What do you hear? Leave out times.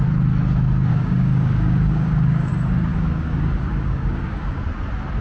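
Road traffic.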